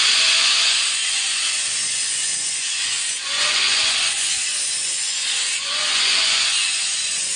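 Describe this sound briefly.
Wood being sawn in a long run of repeated strokes.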